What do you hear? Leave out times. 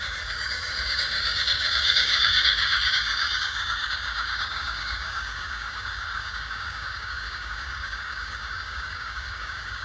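HO scale model train passing along the track: a steady rattle of metal wheels on the rails.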